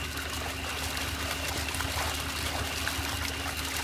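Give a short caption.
Small-scale mud carp (Cirrhinus microlepis) thrashing and leaping in shallow water crowded inside a seine net: a continuous, dense spattering of many small splashes. A steady low hum runs underneath.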